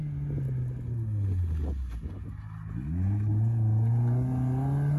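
Vauxhall Corsa B rally car's 1.4-litre eight-valve four-cylinder engine. It eases off, its pitch falling over the first two seconds, then revs up about three seconds in and climbs steadily as the car accelerates.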